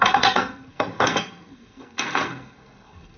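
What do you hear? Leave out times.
Cutlery and dishes clinking at a meal table: a spoon or ladle knocking against bowls and a pot, in a string of separate sharp clinks with a short ring after each.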